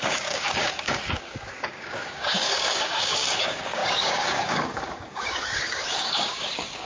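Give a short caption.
Brushless electric RC cars racing on a dirt track: high motor whine coming and going as they pass, with tyres scrabbling on dirt and gravel and a few sharp clicks.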